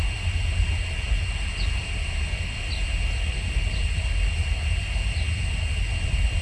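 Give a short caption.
Steady low rumble with a thin, steady high whine, as heard inside a parked car's cabin. A few faint, short chirps come through now and then.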